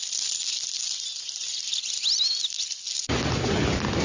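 Fast-forwarded recording played at very high speed: a thin, high-pitched crackly hiss with no low sound in it, and a brief chirping squeak about two and a half seconds in. Near the end the sped-up audio stops and normal, full-range sound returns.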